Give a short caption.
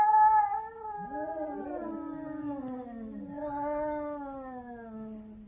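Two cats caterwauling at each other in a territorial standoff: long, wavering yowls that slowly sink in pitch.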